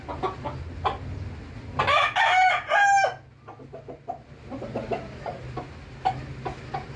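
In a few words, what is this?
rooster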